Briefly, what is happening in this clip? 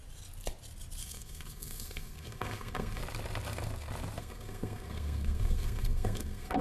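Hard-mix reformed gym chalk being crushed and crumbled in the hands: a steady crunching and grinding, broken by sharp snaps as blocks and chunks break.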